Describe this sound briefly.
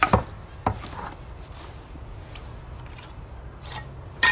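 Hand-held can opener cutting a tin can.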